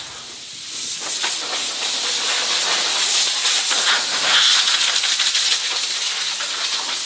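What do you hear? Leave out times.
Hand-held grinder working the car's steel roof frame down to bare metal.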